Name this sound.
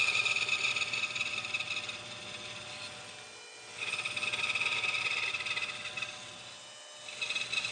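woodworking tool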